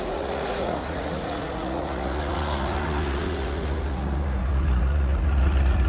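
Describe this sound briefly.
An Audi RS6 Avant's twin-turbo V8 accelerates hard away, rising in pitch through two upshifts.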